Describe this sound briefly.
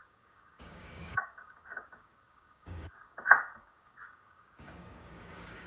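Metal engine crankcase halves being handled and fitted together: scattered clinks and knocks.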